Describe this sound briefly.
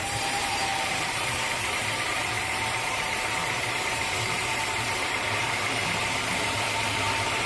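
Band sawmill running, its blade cutting lengthwise through a teak log with a steady mechanical noise.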